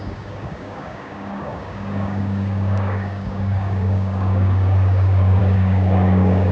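A low, steady engine drone that grows gradually louder.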